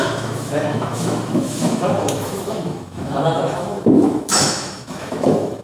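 Indistinct voices in a room, talk too unclear to make out, with a few sudden sharp sounds.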